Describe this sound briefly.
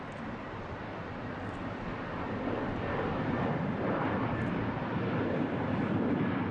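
Twin jet engines of an Airbus A330 at takeoff thrust.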